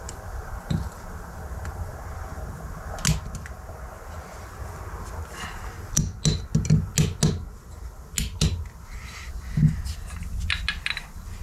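Steel transfer-case parts clinking as a splined output shaft and sprocket are handled and fitted together by hand: a single sharp click about three and a half seconds in, a quick run of about six clinks around the middle, then a few more scattered clicks near the end, over a low steady hum.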